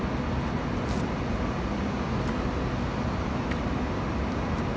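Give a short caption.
Steady outdoor city background noise: a low, even rumble like distant traffic, with a faint steady hum and a few faint clicks.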